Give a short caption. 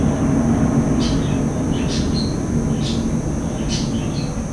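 A small bird calling repeatedly.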